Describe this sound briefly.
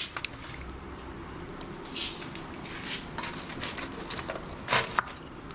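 Coconut shells on lump charcoal in a grill catching fire after being lit with charcoal-lighting gel: scattered light crackles and clicks over a steady low background.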